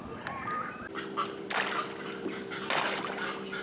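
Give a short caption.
Many short bird calls chattering over a quiet coastal background.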